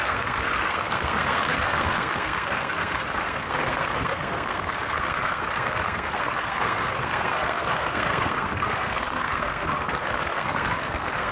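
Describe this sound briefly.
Steady wind rush and road noise from a moving car, with wind buffeting the phone's microphone at the side window.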